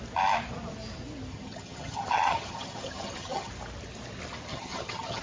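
A large bird calling twice with short, loud, goose-like honks about two seconds apart.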